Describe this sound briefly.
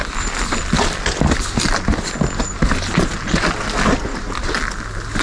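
Footsteps on concrete paving slabs and loose grit, a steady run of short scuffs and crunches.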